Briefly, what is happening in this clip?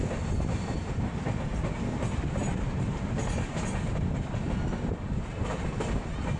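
Express train coaches running at speed, heard from an open coach door: a steady rumble of wheels on rail with scattered clatter over rail joints.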